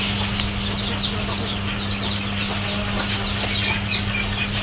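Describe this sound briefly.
Background ambience: a steady low hum with faint, short, high bird chirps scattered through it.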